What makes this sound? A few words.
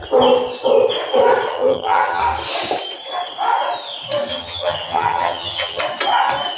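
dog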